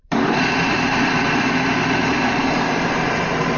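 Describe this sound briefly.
Large drill press running.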